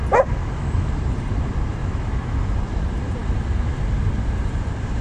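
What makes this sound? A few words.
dog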